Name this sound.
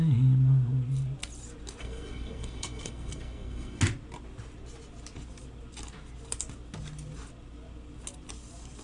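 card handling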